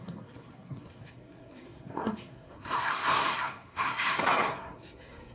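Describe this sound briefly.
1951 Cordomatic spring-loaded cord reel paying out and rewinding its cord as the trouble light is pulled down and let back up. A few faint clicks.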